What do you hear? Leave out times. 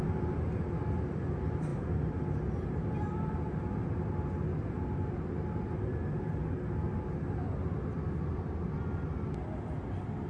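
Steady in-flight cabin noise of a Boeing 787 airliner: a deep rumble of engines and airflow.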